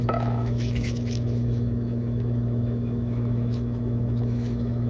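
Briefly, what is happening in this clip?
Sculpting tools working polymer clay (Sculpey): scattered small clicks, taps and scrapes, over a steady low hum.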